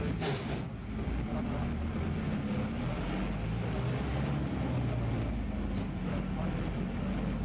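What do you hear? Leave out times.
Inside a route minibus in city traffic: the engine runs and its pitch rises and falls as the bus pulls away and changes speed.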